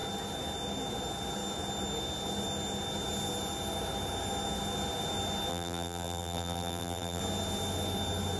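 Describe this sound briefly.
Steady roar of jet engines heard from inside an aircraft cabin.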